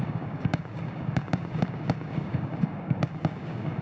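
Fireworks display: aerial shells bursting in irregular sharp bangs, about ten in four seconds, some in quick pairs, over a steady background rumble.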